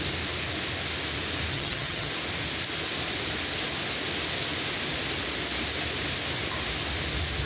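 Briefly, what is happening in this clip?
Heavy rain falling in a steady hiss, with thunder rumbling low underneath.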